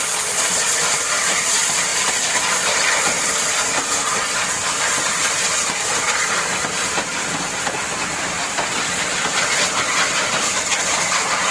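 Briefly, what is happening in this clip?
Steam locomotive Lord Nelson, a Southern Railway 4-6-0, moving its train off with the cylinder drain cocks open, giving a loud, steady hiss of escaping steam.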